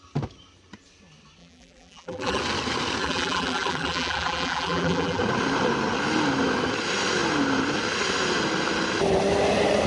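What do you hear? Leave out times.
Small knocks of chopped carrot pieces dropping into a plastic blender jar.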